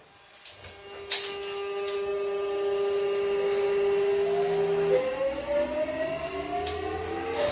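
Sotetsu 8000-series electric train pulling away. Its VVVF inverter hums one steady tone, then about five seconds in shifts into several rising whines as the train gathers speed. A few sharp clicks are heard along the way.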